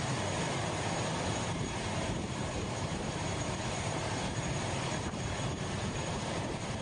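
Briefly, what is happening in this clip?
ATR 72 turboprop airliner's engine noise.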